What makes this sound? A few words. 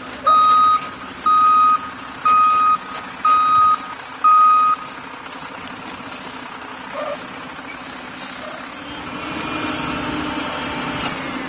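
garbage truck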